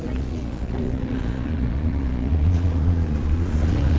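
A road vehicle's engine rumbling nearby, getting louder from about halfway through, with a steady hum in the first part.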